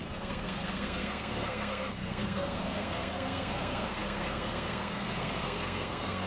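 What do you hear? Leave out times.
Diesel engine of a farm machine running steadily.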